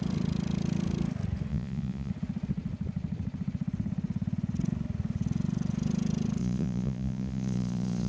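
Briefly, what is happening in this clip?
Small motorcycle engine running under way, heard from the rider's seat.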